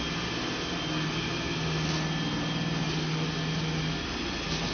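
iRobot Roomba 961 robot vacuum running: a steady motor hum with a thin, steady high whine above it, while its anti-fall cliff sensors are put to the test.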